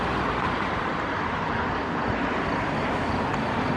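Steady outdoor background noise of distant road traffic, an even hiss and rumble without a break, with a faint short click about two-thirds of a second in.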